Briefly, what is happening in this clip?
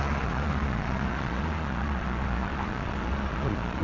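Road traffic.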